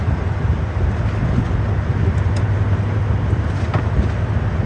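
Outrigger dive boat's engine running steadily with a low drone, and a few faint clicks of dive gear.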